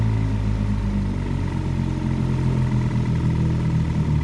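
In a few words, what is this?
outboard motor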